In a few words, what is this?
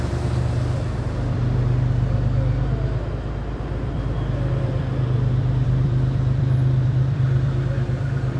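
diesel locomotive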